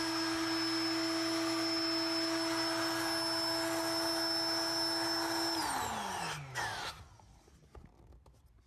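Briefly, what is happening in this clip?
Built-in electric air pump of a King Koil air bed running with a steady whine.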